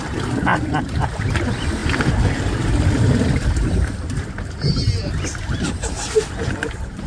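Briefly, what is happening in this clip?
Boat at sea with wind gusting on the microphone, and indistinct voices now and then.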